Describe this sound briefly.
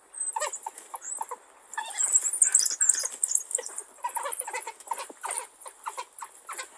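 Gemsbok (oryx) bleating in distress as African wild dogs feed on it alive.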